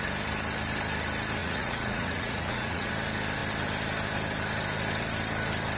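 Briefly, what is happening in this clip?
Truck-mounted borewell drilling rig running loud and steady: its engine and air compressor drive the down-the-hole hammer, and compressed air blows dust and rock cuttings out of the bore with a constant hiss.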